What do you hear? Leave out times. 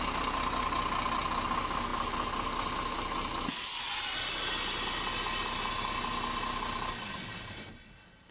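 Sinotruk HOWO dump truck's 371-hp diesel engine running steadily.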